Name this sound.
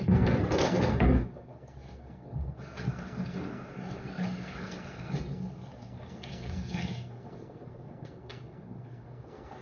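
kitchen sink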